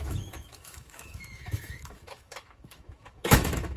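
Footsteps on interlocking plastic patio tiles, soft irregular thumps. Near the end comes one louder rushing, scuffing burst lasting about a third of a second.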